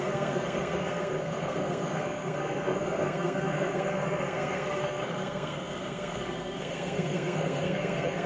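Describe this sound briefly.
Handheld butane blowtorch on a gas canister burning steadily.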